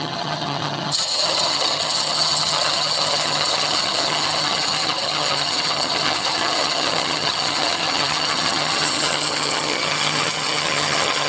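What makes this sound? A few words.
grinding wheel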